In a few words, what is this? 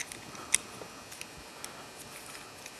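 carburetor handling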